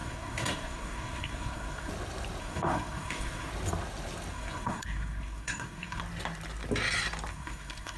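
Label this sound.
frying food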